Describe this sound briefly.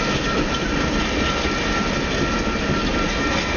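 Empty coal train's gondola cars rolling past at steady speed: a continuous rumble and rattle of wheels on rail, with a thin steady high-pitched whine running through it.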